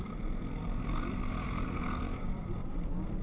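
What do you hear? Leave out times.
Motorcycle engine running from the rider's position in slow city traffic, its pitch rising and falling with the throttle, over a steady low rumble of wind and road noise.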